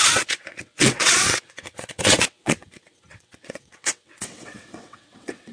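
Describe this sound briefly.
Old silicone sealant and a siliconed-on plastic plate being pulled and torn off a fiberglass RV roof by hand: irregular tearing and scraping bursts, one after another.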